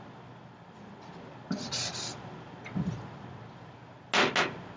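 Chalk writing on a chalkboard: a faint scratchy stroke about two seconds in, then a few sharp taps of the chalk against the board near the end.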